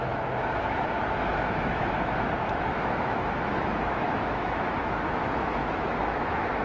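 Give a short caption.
ET2M DC suburban electric multiple unit running along the track.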